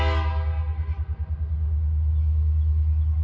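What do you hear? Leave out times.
Air horn of an approaching ex-Norfolk Southern SD60M diesel locomotive sounding the grade-crossing signal: long, long, short, long.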